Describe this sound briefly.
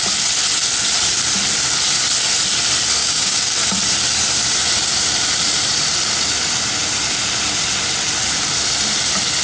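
Sliced onion, tomato and chillies sizzling in hot oil in a nonstick saucepan.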